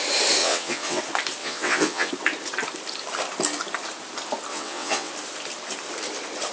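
German shorthaired pointer puppies lapping and nosing at a stainless-steel bowl: a quiet, irregular run of small clicks, slurps and clinks.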